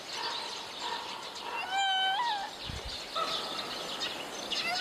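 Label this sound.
raccoon dog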